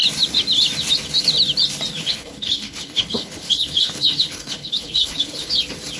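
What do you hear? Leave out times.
A brood of young chicks peeping continuously, many short high chirps overlapping one another.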